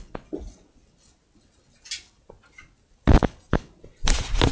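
A couple of seconds of near quiet, then loud single knocks about three seconds in and a little later, and a quick cluster of knocks and bumps near the end.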